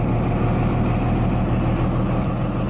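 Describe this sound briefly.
An East Midlands Trains Class 222 Meridian diesel unit approaches and runs along the platform.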